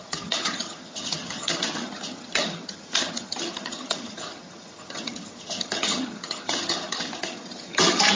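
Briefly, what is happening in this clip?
Budgie pecking and nudging a hanging wooden block toy: faint, scattered clicks and taps, with a few sharper knocks.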